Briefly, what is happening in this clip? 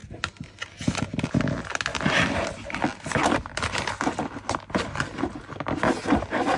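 Stiff paper pages of a handmade journal rustling and crinkling in the hands, with scraping as a needle and ribbon are worked through punched holes a few pages at a time.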